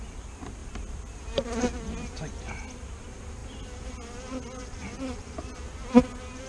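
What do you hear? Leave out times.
Saskatraz honey bees buzzing around an opened hive, a steady wavering drone, with a few short wooden knocks as frames are set back into the hive box.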